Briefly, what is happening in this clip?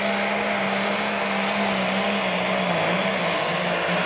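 A John Deere pro stock pulling tractor's turbocharged diesel engine at full throttle under heavy load as it drags the weight-transfer sled down the track.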